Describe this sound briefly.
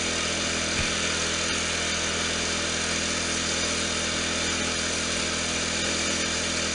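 Riding lawn tractor's engine running at a steady speed while being driven.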